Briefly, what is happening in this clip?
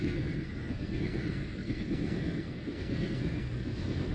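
A freight train rolling past steadily, its cars and wheels running along the rails.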